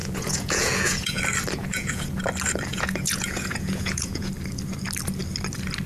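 A person chewing a mouthful of loaded tater tots, with a few sharp clicks of a metal fork against the plate, the strongest about a second and a half and one and a half seconds in.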